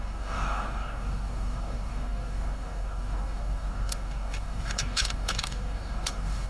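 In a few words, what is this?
clicks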